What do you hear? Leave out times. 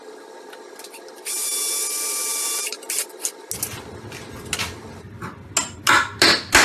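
Hammer driving nails into an OSB board.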